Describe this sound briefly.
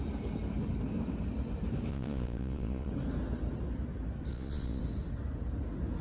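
Freight cars (tank cars and covered hoppers) rolling past close by: a steady rumble of steel wheels on rail.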